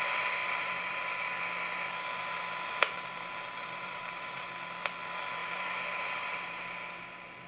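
A Super Star SS-158FB4 CB radio's speaker plays a very weak, fully modulated signal-generator signal: a steady test tone heard through receiver static. This shows the receiver still picking up a signal at 130. Two faint clicks come about two and a half and four and a half seconds in, and the static eases off near the end.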